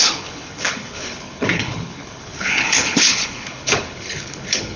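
Irwin Quick-Grip one-handed bar clamp being fitted and squeezed tight across a glued-up laminated wood block: a series of separate clicks and knocks, roughly a second apart, from the clamp's trigger and jaws and from handling on the bench.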